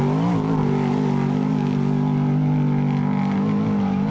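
Off-road race truck's engine running at steady revs, with a brief dip and recovery in pitch about half a second in.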